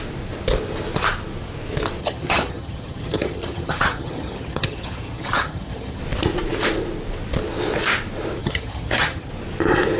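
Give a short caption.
Cards being laid down one by one onto a game board.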